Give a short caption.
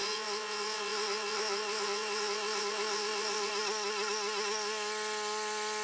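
Toro walk-behind stump grinder running steadily, its small gas engine and spinning toothed cutting wheel grinding a tree stump down to sawdust.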